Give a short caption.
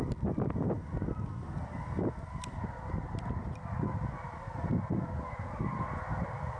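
A pack of Penn-Marydel foxhounds in full cry, many hounds baying together in an overlapping chorus.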